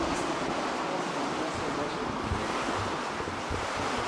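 Steady, even rushing noise in a tiled spa area.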